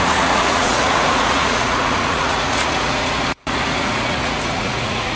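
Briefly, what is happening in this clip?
Restored 1971 Chevrolet C-10 pickup's 450-horsepower engine idling steadily.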